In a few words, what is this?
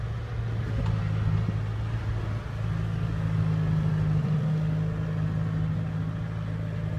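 combine harvester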